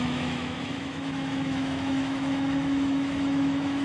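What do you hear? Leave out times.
Forage harvester chopping maize, with tractors pulling the trailers alongside.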